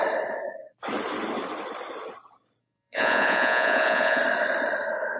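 A person breathing slowly and deeply in a paced breathing exercise: three long, unvoiced breaths with short pauses between, the last the longest and loudest, slowly fading out.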